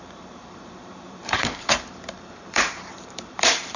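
Plastic DVD case being shut and handled: a short run of sharp plastic clicks and snaps, about five of them, starting about one and a half seconds in.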